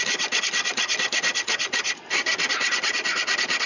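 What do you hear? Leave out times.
Coping saw cutting a walnut block.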